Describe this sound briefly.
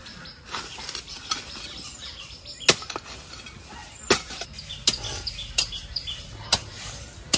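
Metal hoe blades chopping into dirt, breaking up the soil of a garden bed.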